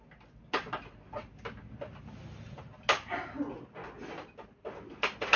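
Clicks and knocks as a wall socket switch is turned off and the microwave's three-pin plug is pulled out of its socket, the loudest clicks about two and a half seconds in and near the end.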